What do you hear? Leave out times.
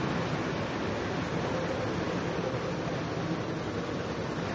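Yarn doubling (twisting) machine running, its rows of spindles and rollers making a steady, even rushing noise.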